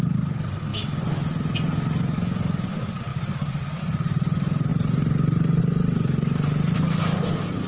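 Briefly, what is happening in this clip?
Motorcycles and cars pulling across a railway level crossing: a crowd of small motorcycle engines running and revving as they move off, with a steady high-pitched tone running underneath throughout.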